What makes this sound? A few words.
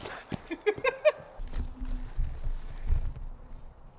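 footsteps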